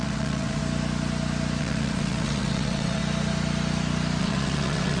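Gasoline engine of a roof-cleaning pump rig running steadily under load, driving an AR-45 pump. About halfway through, the hiss of water spraying from the nozzle joins in.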